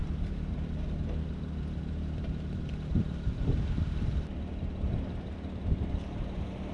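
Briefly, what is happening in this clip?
Wind and road noise from a car driving a mountain road, rushing over the camera's microphone.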